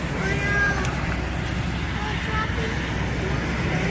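Steady low rumble of traffic and car noise through an open car window, with a few faint, short high-pitched squeaks about half a second to half a second in.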